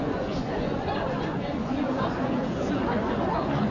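Crowd chatter: many people talking at once in a steady babble of voices.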